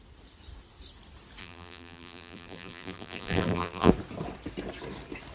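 Petrol pouring from an upturned plastic bottle into a motorcycle's fuel tank. It starts faintly and grows louder, and is loudest around three and a half seconds in.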